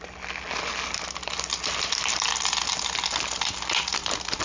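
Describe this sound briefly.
Popping candy crackling and fizzing as it dissolves in liquid in a self-stirring mug: a dense run of fine pops.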